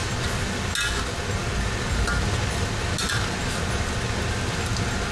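Metal spoon and ladle clinking against a ceramic bowl and a steel wok as cornstarch slurry is stirred into soup to thicken it: a handful of sharp clinks, the loudest about a second in, over a steady low hum.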